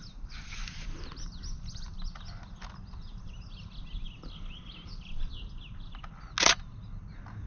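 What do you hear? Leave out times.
Wild songbirds chirping in quick runs of high, sliding notes that repeat throughout.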